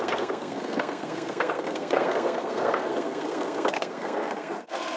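Skateboard wheels rolling steadily over hard ground, with scattered sharp clacks, and a brief drop-out near the end.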